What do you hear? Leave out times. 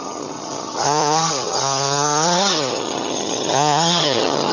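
Small two-stroke engines of radio-controlled off-road buggies, revving up and falling back over and over as the cars race over the jumps, with a couple of longer stretches held at a steady note.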